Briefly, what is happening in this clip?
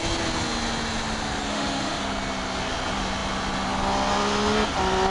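Triumph Daytona 675 three-cylinder engine heard onboard at racing speed, with wind rushing over the microphone.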